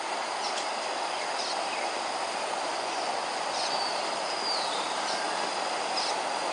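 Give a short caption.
Steady outdoor ambience: an even rushing noise under a constant high insect drone, with scattered short chirps and faint clicks now and then.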